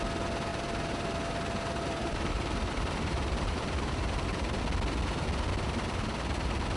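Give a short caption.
Military helicopter in flight.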